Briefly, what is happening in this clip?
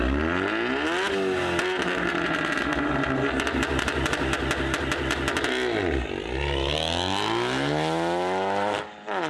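Turbocharged 2.3-litre four-cylinder of a stage 2 tuned Ford Mustang EcoBoost, heard through its Roush exhaust.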